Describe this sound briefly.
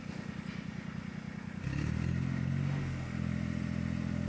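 Iseki TS2810 tractor's diesel engine idling with a rapid, even putter.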